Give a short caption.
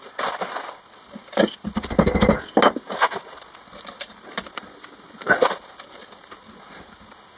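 Moulding sand being rammed into a tin-can mould with a wooden dowel: irregular scrapes and dull thumps.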